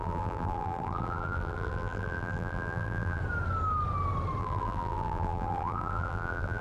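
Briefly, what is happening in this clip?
An emergency-vehicle siren in its wail.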